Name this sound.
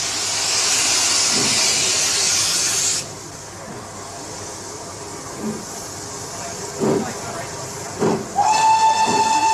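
steam locomotive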